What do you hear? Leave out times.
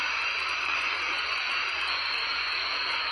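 Radio receiver static while scanning frequencies: a steady hiss.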